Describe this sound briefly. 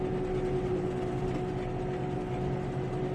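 Kioti NX6010 compact tractor's diesel engine running at a steady speed under load, driving a BH26 rotary cutter (bush hog) through clover. It holds one even hum throughout.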